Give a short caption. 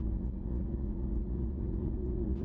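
2006 Dodge Charger's 5.7-litre Hemi V8, heard from inside the cabin with the rear windows down, accelerating hard with its pitch rising.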